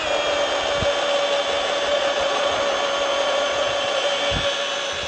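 Ryobi cordless drill boring a 7.5-inch auger bit into a log's end grain: the motor whine drops in pitch at the very start as the bit bites, then runs steadily under load.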